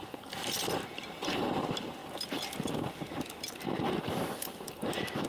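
Heavy steel chain clinking and rattling in short, irregular bursts as it is handled and hooked onto the base of a steel ground anchor post.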